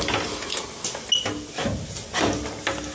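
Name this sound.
leak detector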